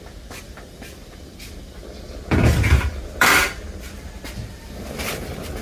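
A metal tray set down on a table: a dull thump, then about half a second later a sharp, loud metallic clatter. A softer rustle of a plastic bag follows.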